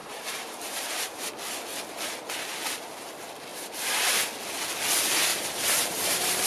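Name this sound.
plastic sheet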